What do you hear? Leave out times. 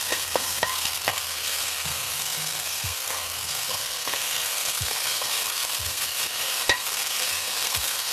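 Thinly sliced beef and garlic sizzling in hot oil in a wok as they are stir-fried with a wooden spatula, with occasional sharp clicks; the beef is browning.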